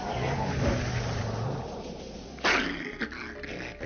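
Dogs growling and snarling, with a sudden louder, sharper burst about two and a half seconds in.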